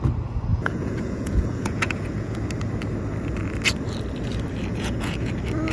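Ring-pull metal lid of a canned-ham tin being pulled and peeled back: scattered scraping and clicking, a sharp click about three and a half seconds in, and a few short squeaky notes near the end.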